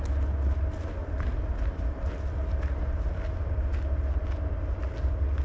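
Steady low rumble of wind buffeting the camera microphone, with light crunching footsteps on a gravel trail.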